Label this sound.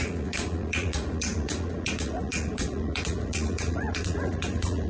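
puppy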